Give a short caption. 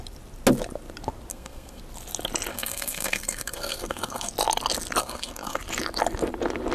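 Close-miked chewing of jelly candy: wet mouth sounds with many short clicks and pops.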